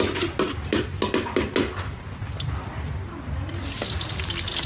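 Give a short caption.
A metal spatula scrapes and knocks against a steel wok in quick clicks.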